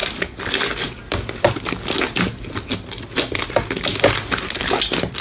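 Thick slime being kneaded and squeezed by hand: a dense, irregular run of sticky crackles and pops, several a second.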